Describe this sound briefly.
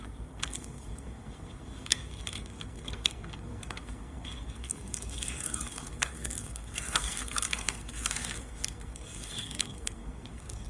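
Dried masking fluid being rubbed up and peeled off watercolour paper with the fingertips: faint, close peeling of the rubbery film in repeated strokes, with scattered small ticks.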